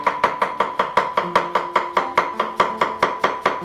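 Chef's knife chopping a cucumber on a wooden cutting board, in quick even strokes about six a second.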